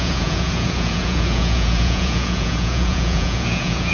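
Brother TC-324N CNC vertical machining center running, a steady mechanical hum, while its spindle head travels down toward the workpiece. A short high whine comes in near the end.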